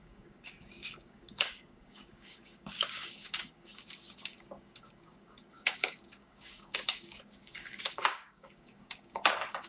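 Trading cards and rigid plastic card holders being handled: scattered clicks and taps with short plastic rustles, busiest about three seconds in and again near the end.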